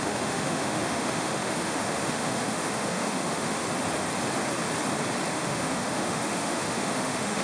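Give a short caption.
Steady rush of whitewater from a big river rapid and its breaking wave.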